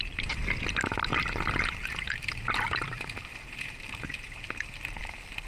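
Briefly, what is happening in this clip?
Water sloshing and gurgling close to the microphone in irregular splashes, with quieter stretches between.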